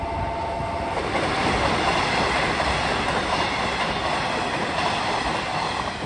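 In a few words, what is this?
train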